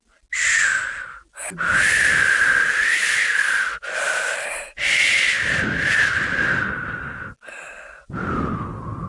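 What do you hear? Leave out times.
A person whistling a series of long, breathy notes, about six of them with short gaps between, each sliding down in pitch and sometimes back up.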